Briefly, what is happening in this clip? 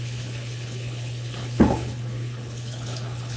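Water from a kitchen faucet running steadily onto a bamboo cutting board in a stainless steel sink as the board is rinsed.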